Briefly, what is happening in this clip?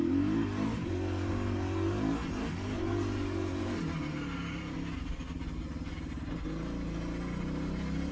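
Dirt bike engine revving up and down under way, its pitch repeatedly rising and falling with throttle and gear changes. The owner suspects a worn countershaft bearing in this bike.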